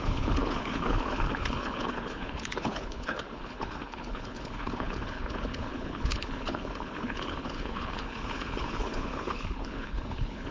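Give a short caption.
Mountain bike rolling along a dirt trail: steady tyre noise on the dirt and wind rumble on the microphone, with occasional sharp clicks and rattles.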